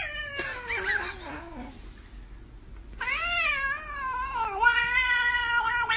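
Tabby cat yowling: two long, drawn-out meows. The first slides down in pitch over about two seconds; the second, longer one starts about three seconds in and is held with a wavering pitch.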